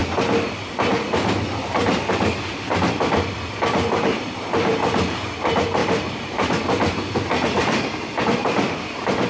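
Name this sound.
train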